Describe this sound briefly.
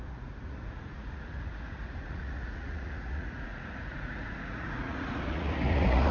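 A road vehicle passing close by.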